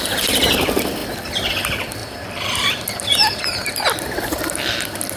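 Rose-ringed parakeets calling, with short chirps and squawks scattered throughout, several of them falling in pitch, along with a few brief sharp clicks.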